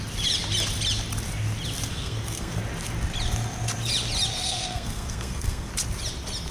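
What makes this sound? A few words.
bird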